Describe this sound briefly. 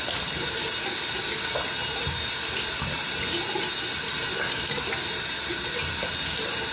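Water running steadily from a tap while a person splashes and rubs their face with soapy hands.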